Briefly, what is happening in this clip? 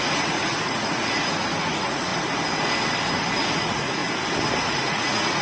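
Loud, steady turbine engine noise of aircraft running on a carrier flight deck.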